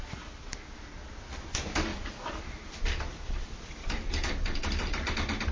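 Plastic flap of a dog door knocking against its frame a few times, then a fast, even ticking rattle through the second half.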